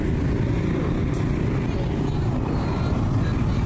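Loud, steady low rumble of outdoor background noise with no clear rise or fall.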